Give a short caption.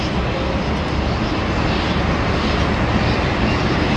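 Locomotives hauling a passenger train, a steam tank engine working hard, making a steady, heavy roar.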